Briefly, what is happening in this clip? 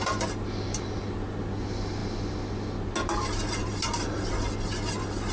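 Metal spoon stirring melting candle wax in a stainless steel bowl, with a few light clinks of spoon on metal.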